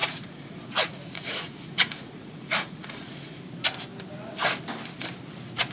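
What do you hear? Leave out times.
White athletic tape being pulled off the roll and torn into strips as it is laid across a shin.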